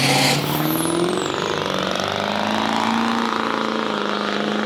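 Diesel Chevrolet Silverado pickup launching down a drag strip: the engine note climbs over the first couple of seconds and then holds at high revs. A short hiss comes right at the start, and a whistle falls in pitch about a second in.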